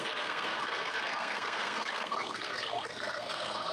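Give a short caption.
Plastic bottles filled with liquid and gel water beads being crushed under a slowly rolling car tyre.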